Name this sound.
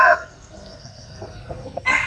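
rooster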